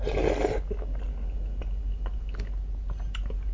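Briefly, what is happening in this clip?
A person eating fish soup up close.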